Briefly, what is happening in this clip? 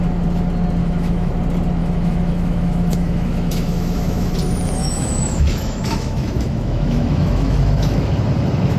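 City bus engine running, heard from inside the passenger cabin.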